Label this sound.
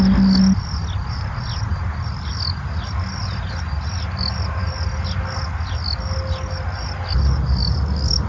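insect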